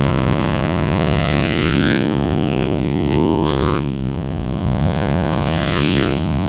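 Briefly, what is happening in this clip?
Supermoto motorcycles racing, their engines revving hard and rising and falling in pitch again and again as riders open and close the throttle.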